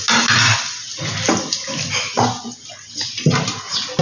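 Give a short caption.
A cleaver thumps through raw chicken on a wooden cutting board, with irregular knocks and clicks as the pieces are handled.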